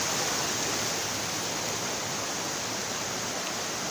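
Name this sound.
stream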